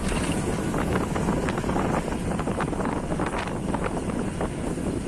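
Wind rushing over the microphone at an open bus window, over the steady engine and road noise of a bus climbing a hill road, with scattered small rattles.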